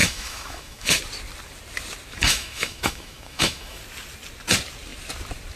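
A digging tool striking the ground: about seven sharp strikes at uneven intervals, roughly one a second, with a few fainter knocks between them.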